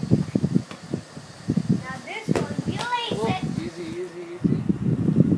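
Children's voices in unclear shouts and calls, one call held for about a second near the middle, with a few sharp knocks that fit a soccer ball being kicked.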